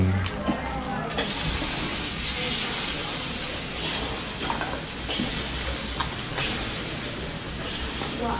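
Bánh khọt batter frying in oil in multi-cup pans: a steady sizzle, with a few faint clicks.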